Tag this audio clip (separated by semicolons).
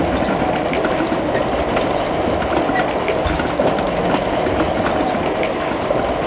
machine; squeaky; mechanical; tank; motorized